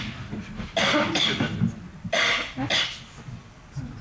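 Several short coughs, about four bursts between one and three seconds in.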